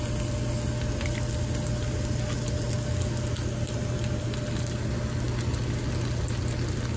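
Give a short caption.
Breaded mozzarella sticks deep-frying in a small pan of hot oil: steady sizzling and bubbling with scattered crackles and pops, over a steady low hum.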